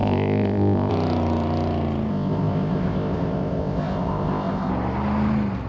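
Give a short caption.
Dodge RAM pickup truck's engine revving hard as the truck is driven fast on loose quarry gravel, its pitch rising and falling through several long bursts of acceleration with short drops in between.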